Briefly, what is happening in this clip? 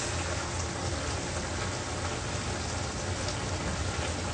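Steady hiss and fine crackle of food cooking on the stove, over a low hum.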